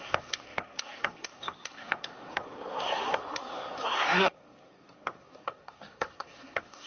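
Table tennis rally: the celluloid ball ticking quickly off rackets and table, about four to five hits a second. Then the crowd cheers and shouts, rising until it cuts off suddenly about four seconds in, leaving a few faint ball taps.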